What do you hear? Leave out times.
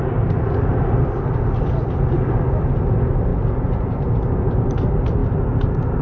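Airbus A330-200 twin-engine jet airliner at take-off power climbing away.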